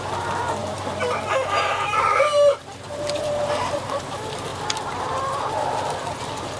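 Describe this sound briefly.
A large flock of broiler breeder chickens clucking and calling over one another.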